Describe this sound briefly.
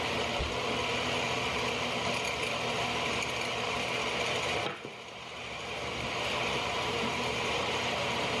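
Personal blender running steadily, its motor blending a smoothie of kale and frozen mango.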